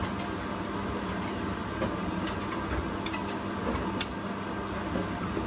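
Hoover WDYN 11746 PG8 washer-dryer on a low-temperature drying cycle: the drum tumbling a load of shirts and sweaters over a steady motor hum, with a few sharp, irregular ticks as the tumbling load knocks against the drum.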